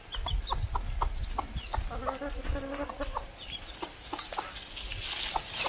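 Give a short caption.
Chickens clucking and calling, many short calls scattered throughout, with a few longer drawn-out calls.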